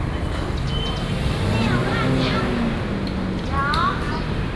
Zhongshan Rd., Tuku Township - Walking on the road
Small town, Traffic sound, market
3 March 2017, 10:45